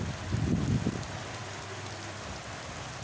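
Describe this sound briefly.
Steady rain falling on a field and dirt track, an even hiss.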